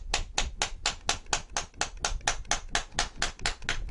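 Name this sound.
tapping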